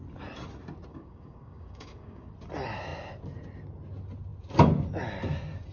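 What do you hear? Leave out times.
Inner cover panel of a 1989 Ford Bronco tailgate being pulled loose by hand: a few scrapes.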